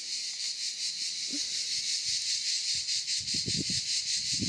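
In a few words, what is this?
cicadas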